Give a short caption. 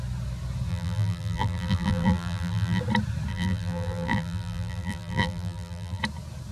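A steady low rumble.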